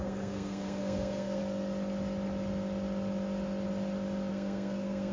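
Yamaha 50 hp outboard motor running steadily at speed, driving the speedboat, a steady even hum that holds one pitch throughout, over the rush of water and wind.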